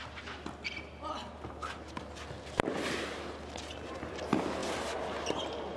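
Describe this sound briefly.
Tennis rally on a clay court.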